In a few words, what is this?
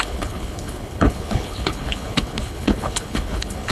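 dough kneading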